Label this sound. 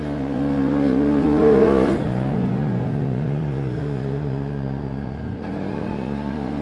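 motorcycle engine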